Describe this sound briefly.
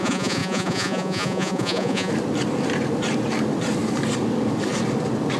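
Fork stirring glue and water on a paper plate: faint, irregular scraping and small ticks as it rubs against the plate.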